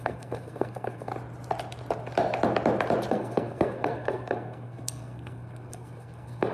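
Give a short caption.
Epoxy resin being stirred by hand in a plastic mixing container during its three-minute mix, the stirrer scraping and clicking against the sides in quick runs of taps that come and go. A steady low hum runs underneath.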